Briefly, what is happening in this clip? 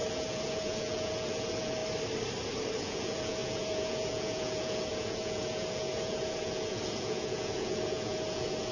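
Steady drone of running machinery, ventilation fans and air-conditioning plant, a constant rushing noise with a steady mid-pitched hum through it.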